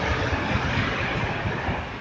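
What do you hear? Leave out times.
Road traffic going by: car and motorcycle engines with tyre noise on the road.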